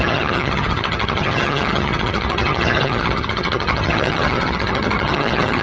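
An engine sound running with a fast, even chug that swells and eases about every second and a half.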